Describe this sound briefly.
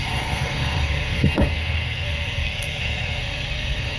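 Steady electrical mains hum.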